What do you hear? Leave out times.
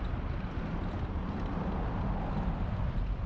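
Steady wind rumble on a moving microphone mixed with the noise of city road traffic.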